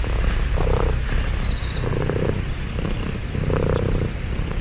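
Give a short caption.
Domestic orange tabby cat purring steadily while being stroked on the head, the low rumble swelling and easing in waves with its breathing, picked up close by a microphone on its collar.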